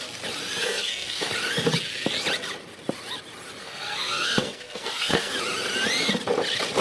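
Electric motors of several Losi LMT radio-controlled monster trucks whining as they race, the pitch rising and falling with the throttle. Short knocks come through as the trucks hit ramps and land.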